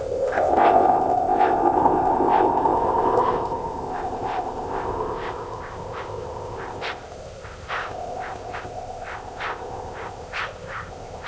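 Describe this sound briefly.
Wind howling.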